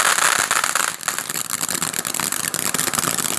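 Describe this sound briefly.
Ground fountain firework (HoneyBoom Super Purple Rain) spraying sparks.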